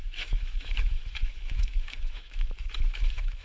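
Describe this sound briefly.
Wind buffeting the microphone of a camera on a moving mountain bike, a gusting rumble with steady rushing noise and frequent small rattles and clicks.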